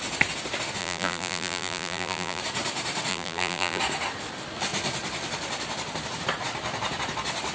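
Red coloured pencil shading on paper in quick back-and-forth strokes, a faint steady scratching with a short pause midway.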